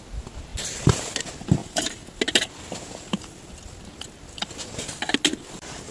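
Scattered crunches and clicks of footsteps on snow-covered ground and a dog eating meat off the ground. The loudest is one sharp click near the end.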